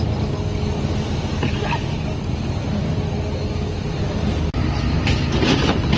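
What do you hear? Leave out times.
Construction-site noise: a steady low machinery hum.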